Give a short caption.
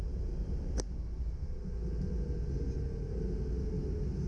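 Cessna Citation M2 twin-turbofan jet rolling along the runway, heard from inside the cockpit: a steady low rumble with faint tones slowly falling in pitch.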